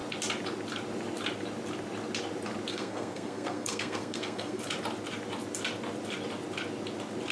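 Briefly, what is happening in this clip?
Dog licking peanut butter off a lick mat on the floor.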